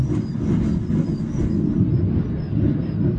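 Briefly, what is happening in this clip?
Steady low rumble aboard an aluminium fishing boat at sea, uneven and churning, the mix of hull, engine and wind noise on deck.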